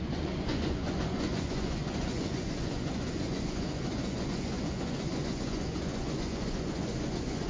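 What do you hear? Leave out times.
An R188 subway train running over the elevated steel flyover track without stopping.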